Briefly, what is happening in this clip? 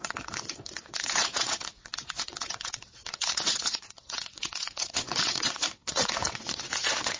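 Foil trading-card pack wrappers crinkling as a stack of packs is handled and torn open.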